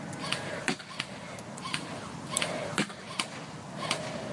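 JG Works M16A1 airsoft electric rifle firing single shots on semi-automatic: two loud sharp snaps about a second in and three seconds in, with lighter clicks in between.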